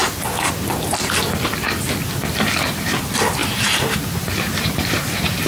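Close-up chewing and biting of braised aged kimchi (mukeunji kimchi-jjim), with irregular mouth smacks and crunches several times a second.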